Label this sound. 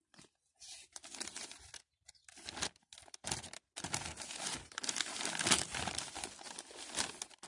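soil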